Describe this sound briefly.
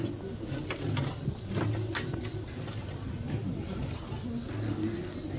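Steady high-pitched insect chorus of crickets or cicadas, with a few sharp clicks and knocks scattered through it.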